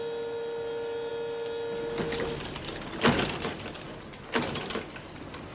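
A steady buzzing tone that holds for about three seconds, then a loud knock about a second after it stops and a lighter knock a second later.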